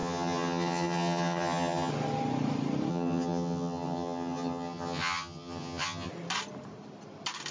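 An engine running steadily, which cuts out about five seconds in, followed by four or five sharp, separate knocks, like blows on metal.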